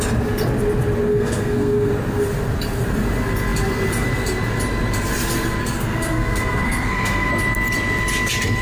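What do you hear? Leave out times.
Cab interior of an Edinburgh CAF Urbos 3 tram in motion.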